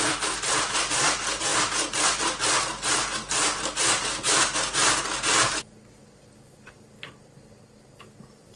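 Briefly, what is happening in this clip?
Raw red beet grated on the coarse side of a metal box grater.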